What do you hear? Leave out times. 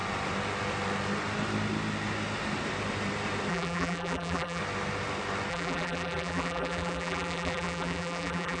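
ATV engine running steadily while riding on a paved road, with road noise.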